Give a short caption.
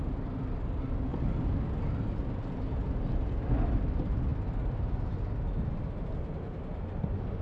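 Steady rumble of city vehicle traffic.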